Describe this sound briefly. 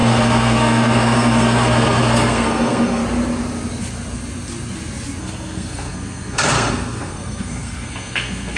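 Clausing Metosa C1340S gap-bed lathe running at 175 rpm.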